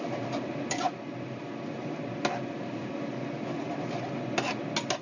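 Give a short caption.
A spatula knocking and scraping against a frying pan while vegetables and noodles are stir-fried.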